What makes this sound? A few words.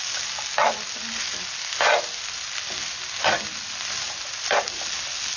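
frying pan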